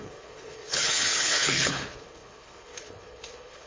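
Small electric screwdriver running for about a second as it drives a mounting screw in, its whine dropping lower as the screw seats. A short knock comes at the start and light ticks follow.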